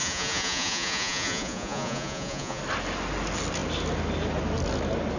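Water spray from the rain-test sprinklers hissing steadily, cutting out a little under one and a half seconds in. After that, a low hum with voices in the background and a few clicks.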